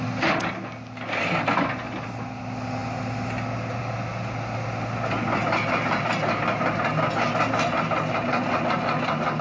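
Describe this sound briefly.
John Deere 200 LC excavator's diesel engine running steadily, with mechanical noise over a low, even engine hum.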